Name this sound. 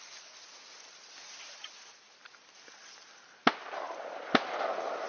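shotgun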